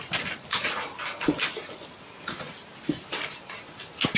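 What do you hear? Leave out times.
Kittens' paws pattering and scrabbling across a sheet laid on the floor: a quiet, irregular run of light taps and scratchy rustles, with a couple of soft thumps as they pounce.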